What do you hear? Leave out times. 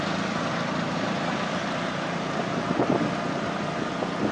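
Auto-rickshaw engine running steadily under way in traffic, heard from inside the open passenger cabin.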